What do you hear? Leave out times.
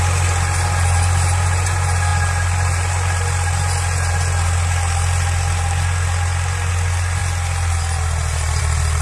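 Case JX55 tractor's diesel engine running steadily under load, pulling a rotary tiller through the soil.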